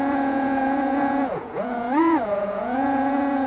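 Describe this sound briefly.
FPV quadcopter's motors and propellers whining as it flies, the pitch following the throttle.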